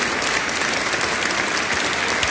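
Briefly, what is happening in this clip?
Large concert audience applauding, a steady even clapping that neither builds nor fades.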